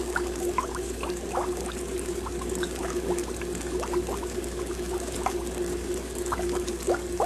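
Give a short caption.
Aquarium air bubbles rising and breaking at the water surface: a dense, irregular run of small watery plinks and gurgles, over a steady hum.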